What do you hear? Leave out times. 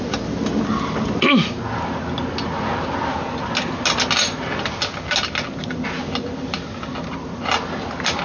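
Irregular light clicks and taps of plastic and metal parts being handled as a scooter's fuel pump and filter assembly is fitted into the fuel tank.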